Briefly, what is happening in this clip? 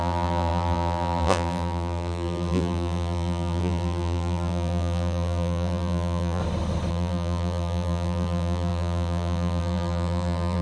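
Truck-mounted mobile crane's diesel engine running steadily.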